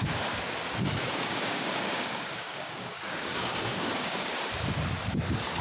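Small sea waves washing and lapping in shallow water, the hiss swelling twice as waves come through, with wind buffeting the microphone.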